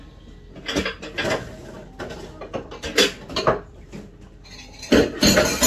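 Kitchen containers and utensils being handled at a counter: scattered clinks and knocks, then a louder clattering rattle about four and a half seconds in.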